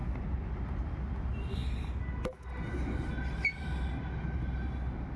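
Steady low rumble like passing trains or traffic, with a sharp knock about two seconds in and a shorter one about a second later.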